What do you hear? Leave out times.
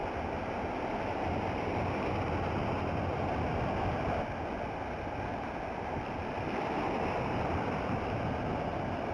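Small surf breaking and washing in the shallows, with wind buffeting the microphone.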